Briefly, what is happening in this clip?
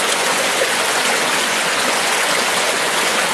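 River water flowing, a steady, unbroken sound of running water.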